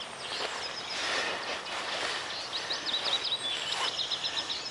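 Outdoor ambience with a small songbird singing a run of quick high chirps, busiest in the second half, over a steady background hiss. There is faint rustling as the angler bends down.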